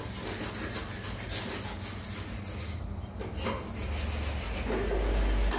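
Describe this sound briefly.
Hard plastic PVC pipe fittings being handled and rubbed against each other and the gritty ground, giving irregular scrapes and light knocks.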